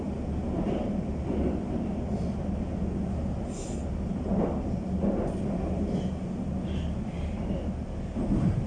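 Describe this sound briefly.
Moscow Metro 81-775/776/777 train running between stations, heard from inside the car.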